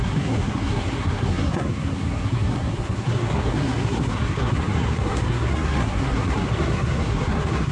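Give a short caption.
A steady low engine rumble, like a motor idling, runs without a break.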